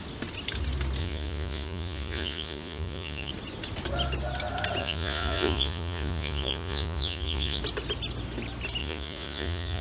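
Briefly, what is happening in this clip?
Ducklings peeping faintly in short high cheeps that come in bunches, with the odd tap of bills pecking feed off a metal basin.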